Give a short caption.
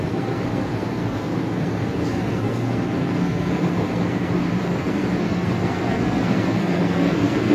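MTR Island Line M-Train departing a station.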